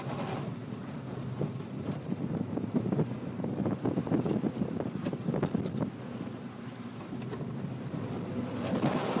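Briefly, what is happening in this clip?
Mazda Miata's four-cylinder engine running under load during a wet autocross run, heard from inside the car, mixed with the loud rushing of water spray off the flooded pavement.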